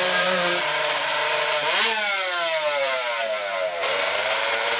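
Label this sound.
motorcycle engine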